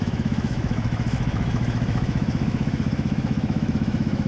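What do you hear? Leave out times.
Go-kart engine running steadily at speed, heard close up from the kart itself, with a fast even pulsing note.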